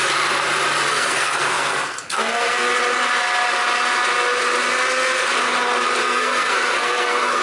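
Hand-held stick blender running in a pan of hot tomato soup, blitzing it smooth. It cuts out for a moment about two seconds in and then starts again.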